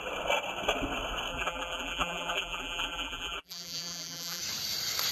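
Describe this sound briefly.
Battery-powered toy train motors whirring, with small rattling clicks from the overturned engine and its wagon.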